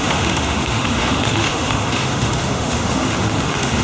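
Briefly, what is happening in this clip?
Steady outdoor background hiss with a fine crackle throughout.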